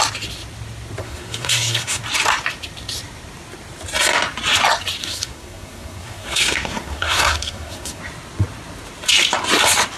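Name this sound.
book pages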